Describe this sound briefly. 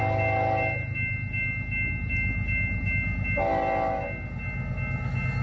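BNSF diesel freight locomotives' air horn sounding in a long–short–long pattern.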